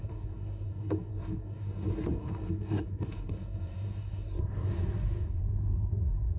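A capsule hotel's roll-down privacy blind being pulled down and hooked shut: a run of clicks and knocks, with one sharp clack about two seconds in, then a brief rustle, over a steady low hum.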